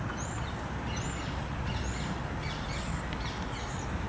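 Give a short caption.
A small bird calling over and over.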